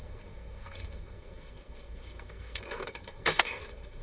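Metallic clicks and clinks of a .357 Magnum MR-73 revolver being handled after test firing and set down on the bench. There are a few light clicks about a second in, a clatter of clinks a little after three seconds, and one last click near the end.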